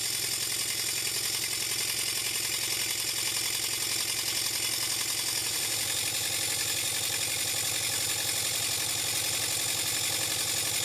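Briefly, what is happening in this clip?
Stuart "James Coombes" model table engine running on compressed air: regular exhaust beats with light mechanical clatter.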